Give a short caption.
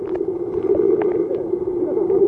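Muffled sound picked up by a camera held underwater in a fish tank: indistinct, wavering voices from above the water and scattered clicks over a steady low drone.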